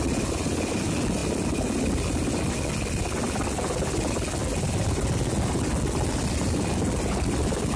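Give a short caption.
Sikorsky UH-60 Black Hawk helicopter running on the ground with its main rotor turning, a loud, steady rotor and turbine noise with no change in pitch.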